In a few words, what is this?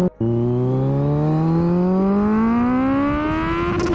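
motorcycle engine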